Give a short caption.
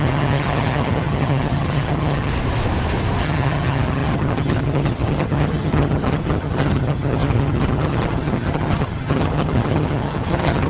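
Express train running at high speed, about 127 km/h, heard from inside a passenger coach: a loud, steady rumble of wheels on the rails with rushing air.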